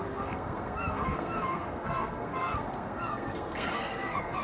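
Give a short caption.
Black-headed gulls calling.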